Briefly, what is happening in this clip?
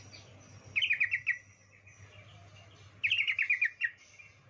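Female yellow-vented bulbul (trucukan) giving her mating call ('ngecuplik').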